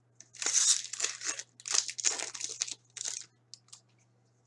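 Foil wrapper of a hockey card pack being torn open and crinkled, in several short crackling bursts over about three seconds.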